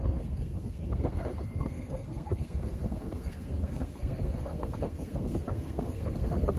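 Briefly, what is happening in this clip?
Wind buffeting the microphone on the open deck of a sailing catamaran, a loud, constant, rough rumble.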